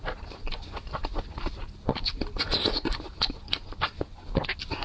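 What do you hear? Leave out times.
Close-miked eating sounds: wet chewing and mouth clicks from a person eating soft food from a spicy stew. There are a few louder slurps spread through, one as a wide noodle-like piece is sucked in from the chopsticks.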